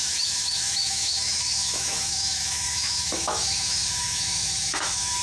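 Outdoor ambience with a steady high insect-like hiss and a quick run of four faint chirps early on, broken by three light clicks and knocks as a glue bottle and port-tube parts are handled on a workbench.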